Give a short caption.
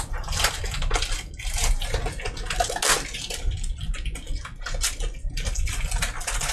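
Cellophane shrink wrap being peeled and torn off a CD jewel case: irregular crinkling and scratching of thin plastic.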